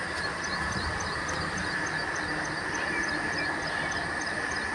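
Open farmland ambience: steady background noise with a small high chirp repeating evenly, about three times a second, as from an insect or small bird.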